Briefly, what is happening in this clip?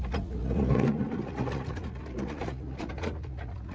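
Mini excavator digging: the toothed bucket scrapes and bites into dry, stony soil, with clatter of stones and clods over the low hum of the machine's engine.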